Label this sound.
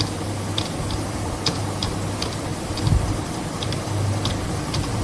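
computer click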